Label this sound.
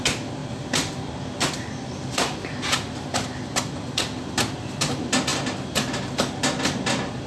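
cloth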